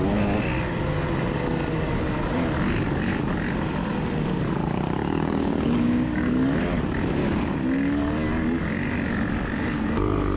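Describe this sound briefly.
Quad bike (ATV) engines running and revving, their pitch rising and falling over a dense rush of noise.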